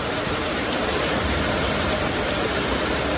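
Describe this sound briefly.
Heavy rain pouring steadily onto a flooded paved yard, an even unbroken hiss and patter.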